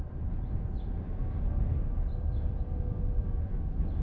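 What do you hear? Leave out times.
Car driving: steady low road and engine noise.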